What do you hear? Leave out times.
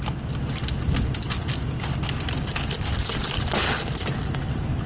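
Dual-component dispensing gun being pumped, its trigger and plunger mechanism giving a run of irregular sharp clicks while two-part polyurethane grout is injected into water-filled gravel, over steady running water.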